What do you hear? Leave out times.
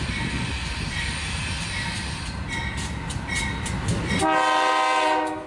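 A freight train led by GE diesel locomotives approaches and passes. The lead unit sounds its air horn long, short.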